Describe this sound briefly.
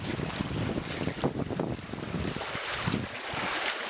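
A shallow stony stream rushing.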